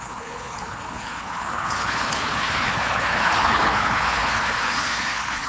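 A vehicle passing on a nearby road: a rush of tyre and engine noise that swells to a peak about three and a half seconds in, then fades.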